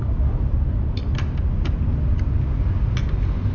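Metal cutlery clinking against a plate about five times, short sharp clicks, over a steady low rumble of background noise.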